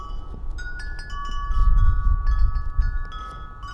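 Wind chime ringing in gusty wind: several notes struck one after another, ringing on and overlapping. A gust rumbles on the microphone around the middle.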